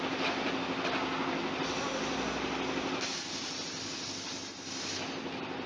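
Potato-chip frying machine's equipment running steadily: a constant hum over a broad rushing machine noise, dipping somewhat quieter for a couple of seconds midway.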